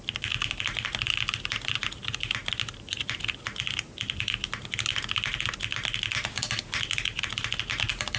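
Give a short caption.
Typing on a Cannonkeys Bakeneko60 mechanical keyboard with lubed tactile Terry frankenswitches (Cherry housings, T1 stems, Gateron yellow springs), an FR4 plate and GMK keycaps: a steady stream of keystrokes, broken by a few brief pauses.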